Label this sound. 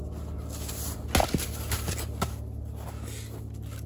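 axe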